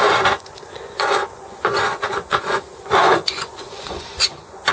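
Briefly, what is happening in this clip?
Hand tools and metal parts of a Sturmey-Archer S5C internal gear hub clicking, scraping and rubbing as the greasy hub is taken apart, in irregular bursts over a faint steady hum, with a few short dead-silent breaks.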